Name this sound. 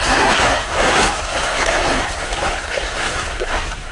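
waves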